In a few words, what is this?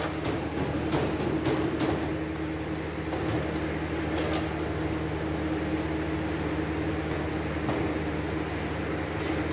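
machine hum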